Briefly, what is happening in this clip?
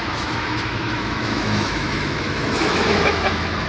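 Steady vehicle engine drone and rumble heard from inside the cab.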